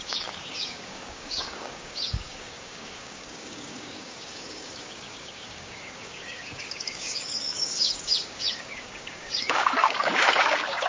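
Small birds chirping and singing in short repeated calls. About nine seconds in, the babble of a shallow, stony stream comes in and becomes the loudest sound.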